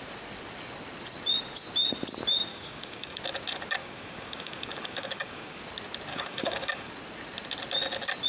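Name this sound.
bird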